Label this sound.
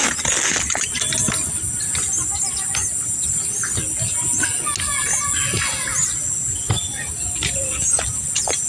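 handling noise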